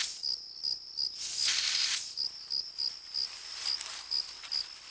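Crickets chirping steadily, a few chirps a second, under two short bursts of hissing noise, one at the very start and one about two seconds in. The bursts come from a hog-nosed snake imitating a rattlesnake's warning.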